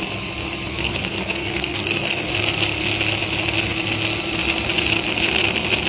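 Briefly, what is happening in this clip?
A Yamaha Fazer 600 motorcycle's engine running at a steady speed under loud wind rush.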